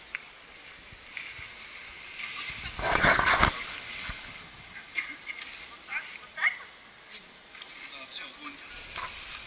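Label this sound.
voices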